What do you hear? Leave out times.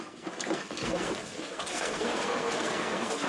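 Rustling and clattering of plastic sacks, clothes and household junk being rummaged through and stuffed into bags by hand, a busy run of crinkles and knocks.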